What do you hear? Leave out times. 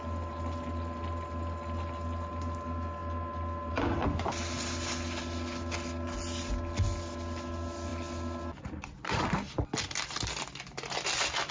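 Making an instant noodle cup.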